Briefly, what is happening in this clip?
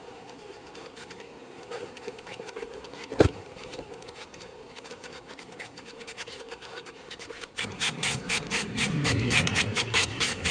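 A spatula and putty knife scraping as body filler is mixed on a board and spread along a PVC boat hull.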